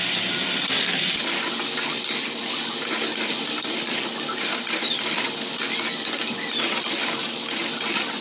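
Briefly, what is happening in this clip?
Rice, lentils and vegetables sizzling in a stainless steel pan while a metal spatula stirs them, scraping and clicking against the pan.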